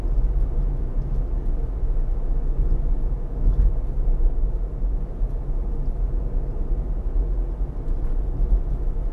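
Steady low road and tyre rumble inside the cabin of a Tesla Model Y driving at road speed.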